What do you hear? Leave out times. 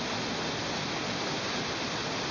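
An underground cave stream pouring down a rocky cascade in a swallet passage, a loud steady rush of water with no let-up.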